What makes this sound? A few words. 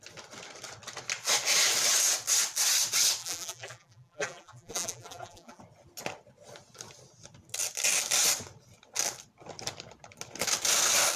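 plastic bag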